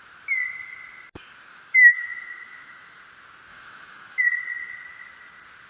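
Calls of a birdlike noctule bat (멧박쥐): three whistle-like tones of one steady pitch, each starting sharply and fading away over about a second, over a steady hiss.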